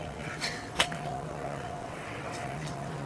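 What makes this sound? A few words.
scooter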